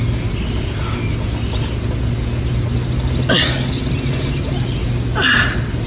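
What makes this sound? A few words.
breathing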